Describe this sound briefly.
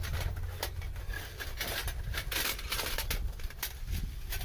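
Rustling and handling of a fabric gear bag as gear is pulled out of it.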